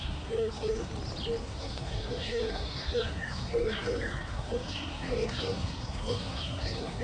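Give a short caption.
Birdsong ambience: many short, high chirps and trills.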